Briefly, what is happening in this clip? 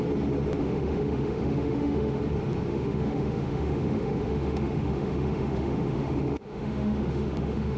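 Aircraft engines running steadily, heard from inside the passenger cabin as the plane moves along the runway: a low, even drone with a hum of several steady tones.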